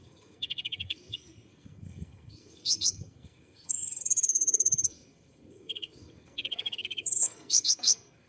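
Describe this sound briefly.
A male Van Hasselt's sunbird (kolibri ninja) singing in bursts: sharp, very high chips, short fast buzzy trills and quick descending whistles.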